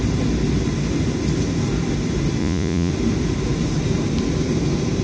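Steady low rumble of a Boeing 737 heard from inside the cabin as it rolls along the runway after landing, engine and wheel noise running evenly throughout.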